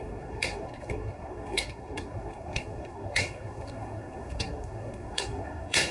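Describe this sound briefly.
Irregular light clicks and scrapes of a screwdriver working the terminal screws of an air conditioner switch to clamp a wire.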